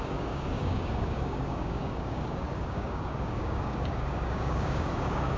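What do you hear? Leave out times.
City street traffic.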